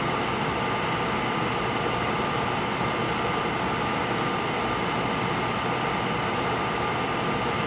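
Steady background hiss and hum with a thin constant whine, unchanging throughout, like a fan or air-moving machine running on the bench.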